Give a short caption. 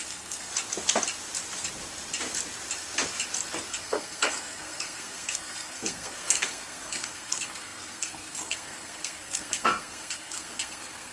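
Wall clock's quartz stepping movement, driven by an ATtiny85 microcontroller, ticking faintly at random, uneven intervals, sometimes in quick runs and sometimes with gaps, while keeping accurate time overall. A few clicks stand out louder than the rest.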